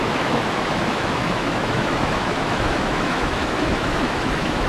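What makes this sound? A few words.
ambient noise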